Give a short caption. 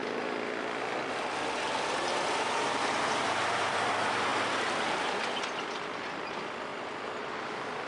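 Old trucks and other traffic driving past one after another, each engine growing louder and fading as it goes by, with engine notes that rise and fall.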